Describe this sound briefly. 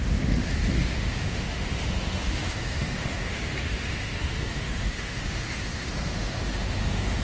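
Road traffic on rain-wet streets: passing cars with tyres hissing on the wet asphalt under a steady low rumble.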